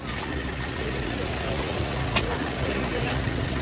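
Safari bus running along a rough track, heard from inside the cabin: a steady low engine hum and road rumble, with a few sharp rattles or clicks from the body in the second half.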